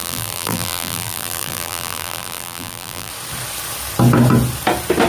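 Shrimp, tofu and vegetable strips sizzling in a wok as a wooden spatula stirs them, scraping and knocking against the pan, with a few louder knocks about four seconds in.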